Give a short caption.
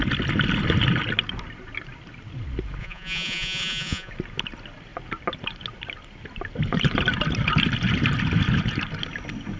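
Scuba diver breathing through a regulator underwater.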